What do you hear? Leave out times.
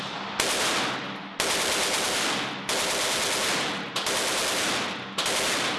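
HK G36 5.56 mm rifle firing short bursts of automatic fire again and again, each burst ringing off the walls of an indoor range, ending with two single shots.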